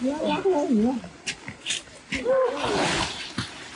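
Indistinct voices, with light footsteps on a dirt path and a brief rustle of leaves about three seconds in.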